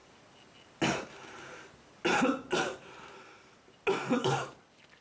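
A person coughing: a single cough about half a second in, two together near the middle, and another pair near the end, each sharp at the start and briefly trailing off.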